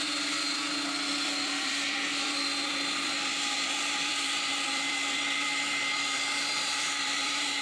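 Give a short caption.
Airbus A300-600F's jet engines running at taxi power.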